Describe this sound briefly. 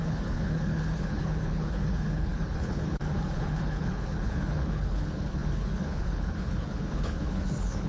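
NS SGMm Sprinter electric multiple unit running along the track, heard from the driver's cab: a steady loud rumble with a faint motor whine.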